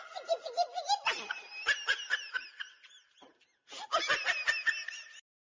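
Laughter traded between a bottlenose dolphin and people: squeaky, chattering laugh-like calls with clicks and short whistles, mixed with human laughter, in two spells with a short pause between.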